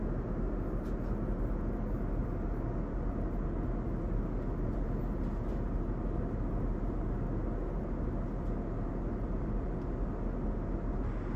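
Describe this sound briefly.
Steady cabin roar of an airliner in cruise, a Starlux Airbus A350-1000: a low, even rumble of engine and airflow noise with no breaks.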